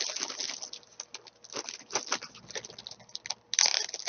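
Handling noise of a bag and crocheted coasters being rummaged: irregular crinkling rustles and small clicks, dense in the first second and sparser after.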